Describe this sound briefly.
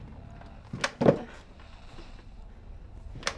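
Two pairs of dull knocks.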